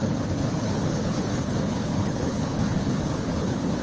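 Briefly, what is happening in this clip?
Steady rush of whitewater pouring over a concrete weir and crashing into the pool below.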